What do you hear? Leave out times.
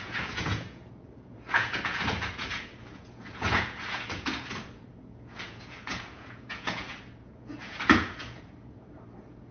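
Two dogs play-fighting on a hardwood floor.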